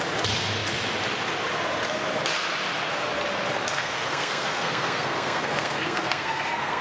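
Ice hockey play: a few sharp clacks of sticks and puck, the loudest about one second and two seconds in, over a steady hiss of skates and rink noise.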